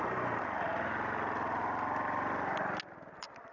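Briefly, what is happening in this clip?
Off-road motorcycle engine running as the bike rides a rough dirt trail, with a few sharp knocks from the bike over bumps.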